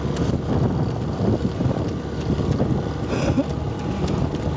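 Wind rumbling on the microphone, with faint, indistinct voices now and then.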